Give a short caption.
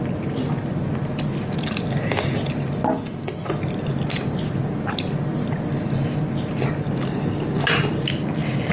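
Close-up eating sounds of a person biting and chewing a cooked chicken wing. There are sharp clicks and crunches now and then.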